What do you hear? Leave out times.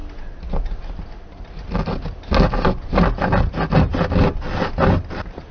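Pencil scratching across plywood siding in repeated short strokes, drawn round on a wire compass pivoting on a screw to scribe a 9 1/4 inch circle for a vent hole. A steady low rumble runs underneath.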